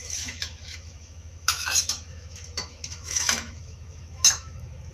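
Steel spoon scraping and clinking against a stainless steel plate and a small steel bowl while curry is scooped and served, in about seven short, separate strokes.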